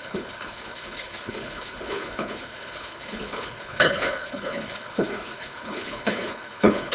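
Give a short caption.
Light, irregular clinks and knocks of metal kitchenware, such as a spoon or a pan lid, about a dozen in all.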